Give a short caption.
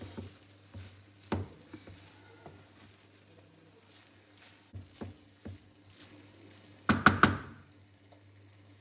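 Wooden spatula stirring and scraping minced meat in a nonstick frying pan, with light sizzling and irregular knocks against the pan, over a low steady hum.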